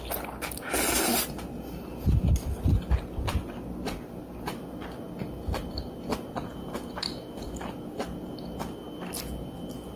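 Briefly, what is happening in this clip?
A person eating ramen up close: a few short, noisy slurps of noodles.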